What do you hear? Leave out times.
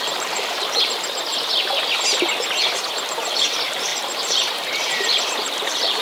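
A rocky stream running over stones and small cascades: a steady rush of water with many small bubbling splashes. Birds chirp briefly now and then.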